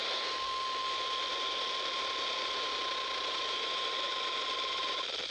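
Public Alert weather radio sounding the NOAA Weather Radio 1050 Hz warning alarm tone, a single steady tone nearly buried in loud static hiss from weak reception. The tone cuts off a little past five seconds in, leaving only the static.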